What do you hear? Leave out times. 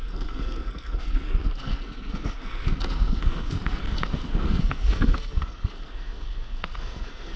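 Water washing and splashing along a paddleboard as it glides and rides a small breaking wave, with wind buffeting the microphone.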